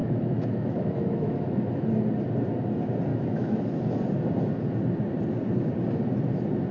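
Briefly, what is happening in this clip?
Steady running noise inside the passenger cabin of a JR East E2-series Shinkansen travelling on its line: a continuous rumble of wheels, rails and air, with a faint hum coming and going on top.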